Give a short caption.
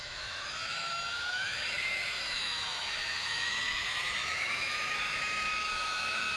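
Electric rotary polisher running with a foam pad on a plastic taillight lens. Its motor whine dips and recovers in pitch again and again as the pad is pressed and moved over the lens.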